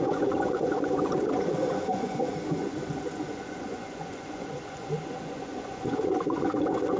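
Scuba diver's exhaled breath bubbling out of the regulator underwater, in two bursts: one fading out about one and a half seconds in, the next starting near the end, with quieter water between them.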